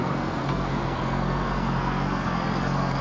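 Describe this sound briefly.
Street traffic noise with a vehicle engine running steadily.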